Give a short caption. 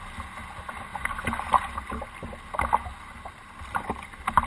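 A canoe being paddled: water swishing and splashing along the hull, with several sharp knocks scattered through.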